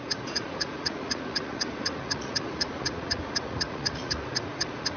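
Steady, rapid timer ticking, about four sharp ticks a second, counting down an eating challenge.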